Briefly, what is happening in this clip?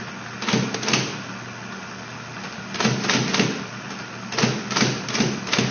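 1940s IBM Electromatic electric typewriter being typed on.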